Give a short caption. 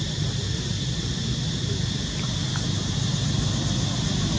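Steady outdoor ambience: a constant high insect drone over a low rumble, with no distinct events.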